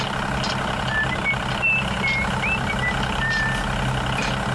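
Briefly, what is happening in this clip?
Tractor engine running steadily at an even speed.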